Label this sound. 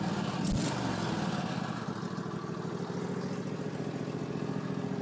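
tractor engine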